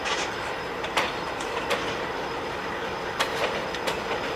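A freight train's cars rolling along steel rail: a steady rumble with sharp, unevenly spaced clicks from the wheels crossing rail joints.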